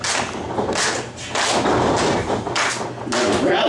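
Several thuds and knocks in a wrestling ring, as wrestlers move and hit the ring canvas, spread over a few seconds. A voice comes in near the end.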